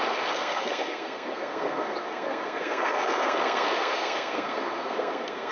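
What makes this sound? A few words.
hawk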